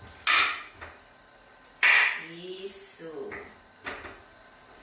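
Fork striking a plate while mashing ripe bananas: two sharp clinks about a second and a half apart, the second the loudest, then a few lighter taps.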